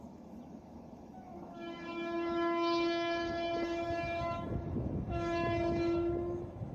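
Horn of an approaching WAP7 electric locomotive sounding two blasts on one steady note: a long one of about three seconds, then a shorter one of about a second and a half.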